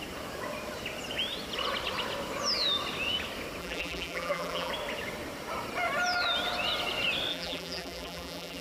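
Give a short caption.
A chorus of several birds.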